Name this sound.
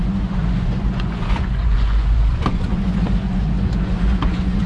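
off-road vehicle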